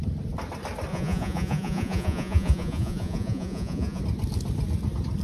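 Generator engine running steadily to power the ground water pump, with an even low pulsing; about half a second in it gets louder and busier.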